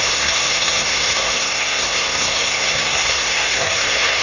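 Bull BL800NM cordless impact wrench hammering continuously on a bolt tightened to 960 Nm, on its second trigger pull at the bolt; the bolt is coming loose under the hammering.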